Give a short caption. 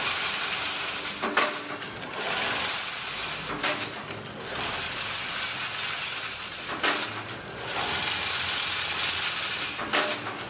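Automatic chain-link fence weaving machine running.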